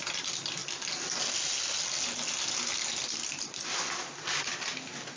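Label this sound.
pasta pouring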